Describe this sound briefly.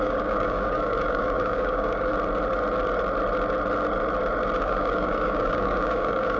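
Motorcycle engine running at a steady, unchanging pitch while cruising at an even speed.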